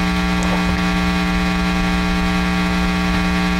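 Steady electrical hum made of several fixed tones, with a faint hiss underneath. It is the background buzz of the recording chain.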